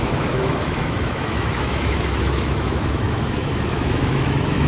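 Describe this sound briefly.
Busy road traffic: cars, motorcycles and a jeepney passing.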